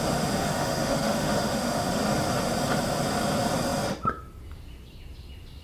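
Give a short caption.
Handheld gas torch burning with a steady hiss while it heats an oxygen sensor in an exhaust manifold.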